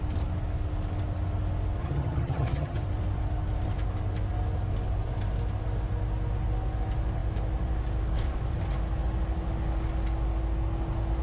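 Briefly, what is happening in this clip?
Volvo B7TL double-decker bus's D7C six-cylinder diesel engine running steadily with the bus under way at speed, heard from the driver's cab, with a steady whine over the engine and road noise.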